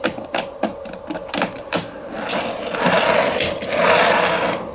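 Small model railway wagons being handled and set on the track: a quick series of light clicks and taps, then two stretches of rubbing, one in the middle and one near the end.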